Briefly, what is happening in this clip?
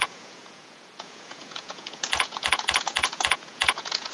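Computer keyboard typing.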